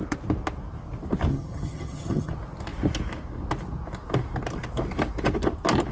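Light, irregular clicks and taps of fingers working a Torx screw loose from a car's plastic glove box, with a few sharper clicks about two and a half and five and a half seconds in.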